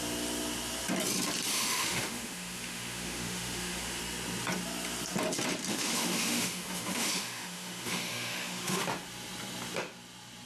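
Jack LaLanne Power Juicer's electric motor running with a steady hum, broken several times by loud grinding and crunching as apples are pushed down the feed chute onto the spinning shredder basket. The sound drops away sharply just before the end.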